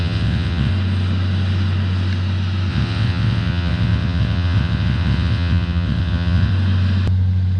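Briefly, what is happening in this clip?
Self-propelled potato harvesters (Dewulf RA 3060 and Grimme Varitron 270) running as they lift potatoes, giving a steady, loud low engine drone.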